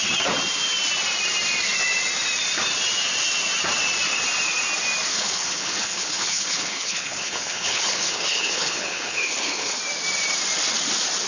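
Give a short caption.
Fireworks on a burning pyrotechnic figure: a steady, loud hiss of fountains, with whistling fireworks one after another, each gliding down in pitch, and several sharp cracks.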